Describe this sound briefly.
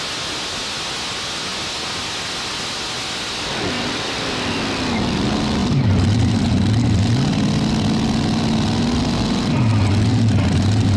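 Unlimited-class pulling tractor's supercharged racing engine, very loud on board. It is at full power.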